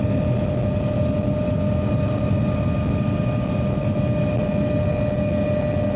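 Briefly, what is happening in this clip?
Helicopter engine and rotor noise heard from inside the cabin in flight: a steady, loud rumble with a steady whine on top.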